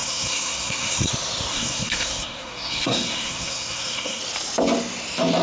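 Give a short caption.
Aerosol spray-paint can spraying in long steady hisses.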